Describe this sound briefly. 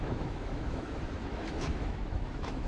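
Fat-tire bike rolling over packed snow, its tyre noise mixed with steady wind buffeting the camera microphone, with a few sharp clicks along the way.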